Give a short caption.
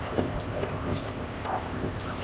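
Steady street noise: a low traffic or engine rumble mixed with wind on the microphone, with a few faint clicks.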